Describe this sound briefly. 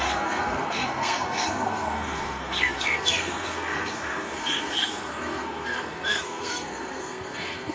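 Small birds calling: scattered short chirps and quick downward-sliding whistles, over a steady high-pitched hiss.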